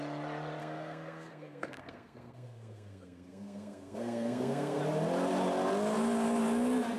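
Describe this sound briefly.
Two rally cars driven hard, one after the other. First a Ford Escort RS Cosworth's turbocharged four-cylinder accelerates toward the camera, its note climbing and dropping back at each gear change.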